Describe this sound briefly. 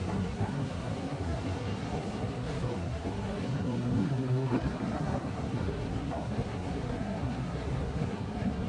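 Metro station escalator running.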